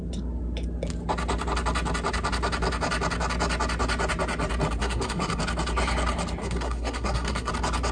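Rapid scratching strokes on a lottery scratch-off ticket, rubbing off the coating, starting about a second in.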